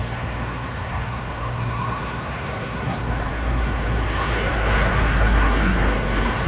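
High-pressure water spray hissing against a car's body. A low hum comes in about three seconds in, and the spray grows louder toward the end.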